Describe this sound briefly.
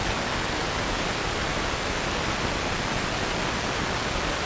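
Amplified electrical noise of an old East German silicon 'Miniplast' transistor biased at a tiny base current: a steady rushing hiss with irregular popcorn (random telegraph) noise, its level jumping at random between states.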